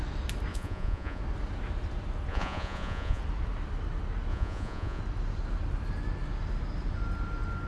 Puerto, Valparaíso, Chile - harbour ambience
It's difficult to access the sea in Valparaiso, because of the harbour and military araeas. harbour ambience
(Sony PCM D50, DPA4060)